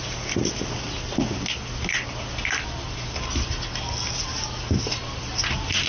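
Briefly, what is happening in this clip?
A cat pawing and scrabbling on a ribbed foam mat as it bats at a rubber band: faint, scattered sharp clicks and taps.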